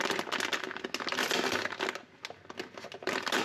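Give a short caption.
Clear plastic zip bag crinkling and crackling in irregular bursts as rubber-gloved hands squeeze and turn a new, dry sponge inside it.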